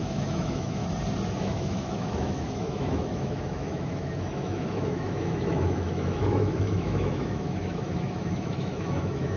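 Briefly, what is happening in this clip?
Ore separating machine running steadily, a constant mechanical hum with a whine held at one pitch.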